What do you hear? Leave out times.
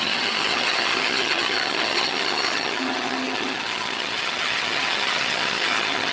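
Hr1 steam locomotive approaching and passing.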